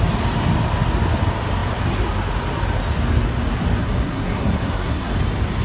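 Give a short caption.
Busy city street traffic: road vehicles, including a double-decker bus, a van and delivery motor scooters, driving past.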